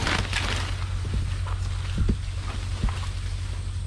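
Leaves rustling and scraping and knocking against a tree trunk as someone climbs it: a dense burst of rustling at the start, then scattered knocks and crackles over a steady low rumble.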